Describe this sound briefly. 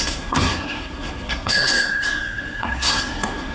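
Metal harness hardware clinking and clanking a few times.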